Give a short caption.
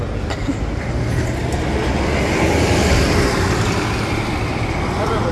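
City transit buses and street traffic: bus engines running at a curbside stop.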